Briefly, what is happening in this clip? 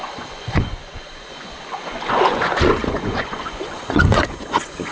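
Water splashing and churning around a kayak under way on a river, in uneven surges, with wind rumbling on the microphone.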